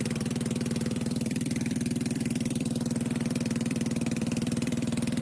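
Small fishing boat's engine running steadily under way, an even drone with no change in speed.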